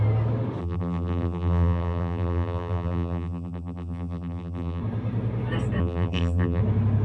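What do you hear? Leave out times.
Cabin drive noise of a Mercedes-Benz Citaro C2 K city bus with a ZF EcoLife automatic gearbox.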